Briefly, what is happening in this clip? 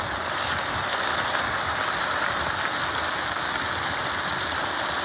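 Steady sizzling of diced potatoes, carrots, onion and clams frying in oil in a large, very hot clay cazuela over a wood fire.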